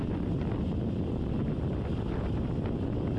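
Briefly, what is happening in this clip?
Loud, steady wind rushing over the microphone of a road bike descending at speed.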